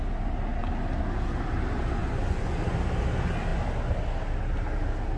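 Steady low background rumble in a car's cabin, even throughout, with no distinct events.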